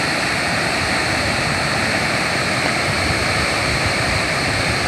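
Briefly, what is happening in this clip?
Waterfall rushing steadily, a constant even roar of falling water.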